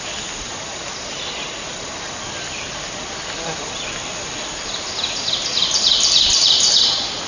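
Steady high-pitched drone of field insects, with a short run of rapid higher chirps about three-quarters of the way through.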